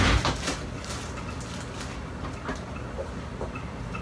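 A single sharp knock just after the start, then quiet with a few faint scattered ticks.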